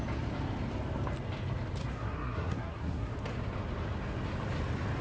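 Busy street ambience with a steady rumble of traffic and a few short clicks. A brief high tone sounds about one and a half seconds in.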